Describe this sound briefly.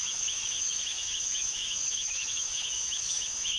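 Chorus of insects: a steady high-pitched whine with a fast pulsing trill beneath it, running without a break.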